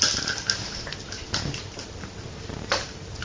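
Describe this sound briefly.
Scattered light taps, scuffs and rustles of two small kittens pouncing and scrambling on a wooden floor and a sheet as they bat at a wand toy.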